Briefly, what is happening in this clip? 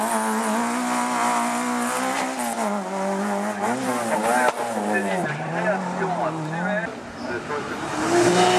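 Rally car engines racing through hairpins one after another, revving hard and dropping through gear changes, with tyres squealing; a Peugeot 205 comes first.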